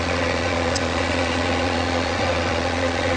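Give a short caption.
Massey Ferguson 235 tractor engine running steadily while driving a rear-mounted flail mower through long grass.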